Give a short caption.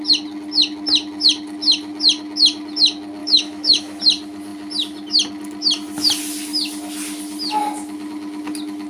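Baby chicks and a duckling peeping.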